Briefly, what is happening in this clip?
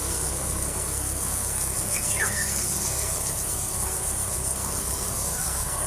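Crickets chorusing in a meadow: a steady, high-pitched trill. A few short, falling chirps sound now and then over it.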